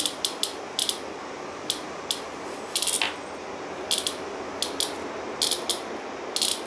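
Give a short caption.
A large brown cicada giving short, harsh buzzing squawks in quick clusters while a cat paws it: the distress calls of a caught cicada.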